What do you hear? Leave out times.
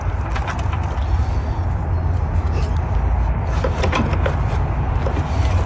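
Scattered sharp metallic clicks and clinks of a wrench and metal parts being handled while wiring is connected in a car's engine bay, over a steady low rumble.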